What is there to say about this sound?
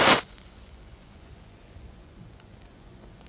Match Burn 1
Recording of a match being burnt using an Octava MK12 through a DBX 586 Tube preamp
match, lightup, matches, Burning, light, 420, fire